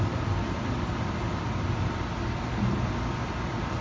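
Steady low rumble and hiss of background room noise.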